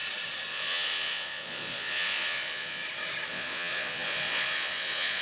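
Steady hiss of welding on the cracked steel of a wheel loader bucket.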